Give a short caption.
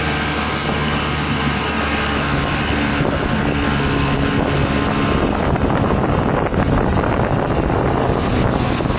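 Small outboard motor driving an inflatable dinghy across open water, with water rushing past and wind on the microphone.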